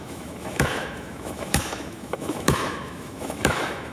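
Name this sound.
wood chopping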